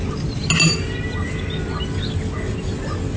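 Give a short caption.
Birds chirping continuously in the background.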